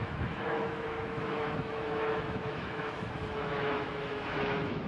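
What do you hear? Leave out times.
Aeroplane engines droning overhead as the plane heads in toward the nearby airport.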